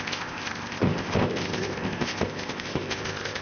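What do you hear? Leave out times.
Ground fireworks spraying sparks: a continuous dense crackling with many sharp bangs scattered throughout.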